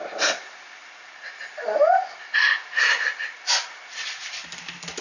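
Small dog growling when teased, with a rising whine about two seconds in and a few short, sharp huffs. Computer keyboard typing starts near the end.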